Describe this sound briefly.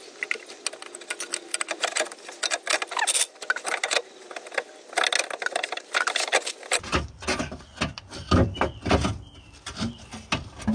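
A pry bar levering a Ford Mondeo Mk4 1.8 TDCi's alternator out of its mounting bracket.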